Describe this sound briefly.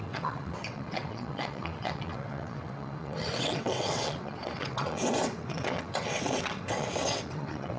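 Close-up chewing of spicy braised monkfish with bean sprouts: many small wet mouth clicks and crunches.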